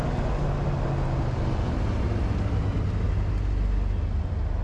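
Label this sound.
vehicle engine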